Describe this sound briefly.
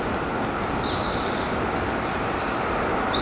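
Steam locomotive 60163 Tornado, a three-cylinder A1 Pacific, approaching along the line.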